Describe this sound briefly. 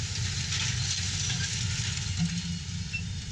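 John Deere 9410R tractor's six-cylinder diesel engine running steadily under load as it pulls a vertical-tillage disc through corn stalks, with an even hiss over the low engine hum.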